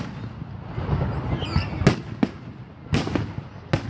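Aerial fireworks shells bursting overhead: about half a dozen sharp bangs at irregular intervals, some coming in quick pairs.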